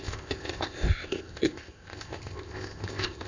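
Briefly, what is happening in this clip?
Close-miked chewing and wet mouth sounds of a person eating boiled cocoyam and egg with pepper dip by hand: a steady run of small, sharp, irregular smacks and clicks.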